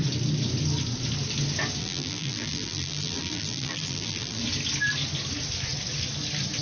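Chicken pieces frying in hot oil in a wok: a steady sizzle with occasional sharp pops and crackles.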